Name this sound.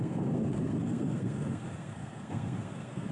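combine harvester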